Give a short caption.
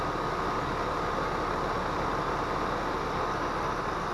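Outdoor air-conditioner condensing unit running, its compressor and condenser fan making a steady, even noise.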